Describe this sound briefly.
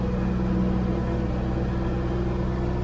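John Deere 1585 tractor's diesel engine running steadily under load while the front broom sweeps snow.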